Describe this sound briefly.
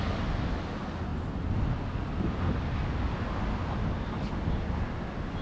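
Steady, fairly loud low rumbling noise, with wind buffeting the microphone.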